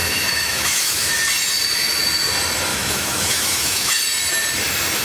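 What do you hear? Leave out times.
Freight train of coal hopper cars rolling steadily past at close range: a continuous rumble of steel wheels on rail, with thin high wheel squeals that come and go.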